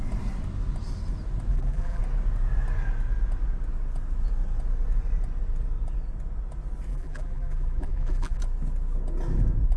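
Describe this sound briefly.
Cabin sound of a BMW 220i (G42) driving slowly, its B48 2.0-litre turbocharged four-cylinder engine and tyres giving a steady low rumble, with a few brief swells.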